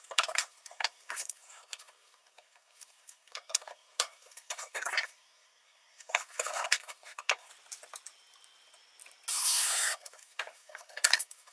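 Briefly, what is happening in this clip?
Square wooden pieces scraping and sliding across a perforated MDF workbench top, with scattered knocks and clicks as the parts and a locking face clamp are handled.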